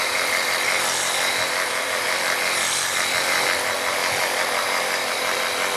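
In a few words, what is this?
machine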